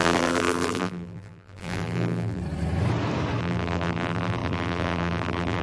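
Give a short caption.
Supercharged big-block V8, a Pro Stock 460 with an 8-71 blower, held at high revs with wavering pitch during a burnout.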